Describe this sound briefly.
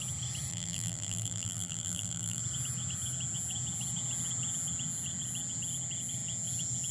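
Insects chirping in steady, fast-pulsing trills at two high pitches over a constant high whine.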